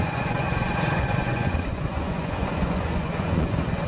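Vehicle driving along a road: a steady, fluttering low rumble of engine and wind, with a faint high tone that fades about two seconds in.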